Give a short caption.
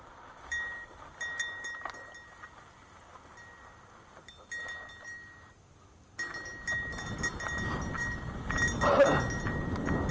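Wind rushing over a helmet-mounted camera and mountain bike tyres rolling over a rough dirt trail, with rattles from the bike.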